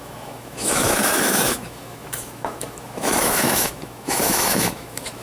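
A man slurping saucy instant stir-fried noodles off chopsticks, three noisy slurps of about a second or less each.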